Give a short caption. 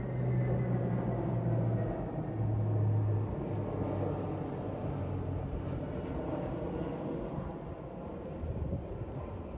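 A distant engine droning steadily, its pitch drifting slowly up and down.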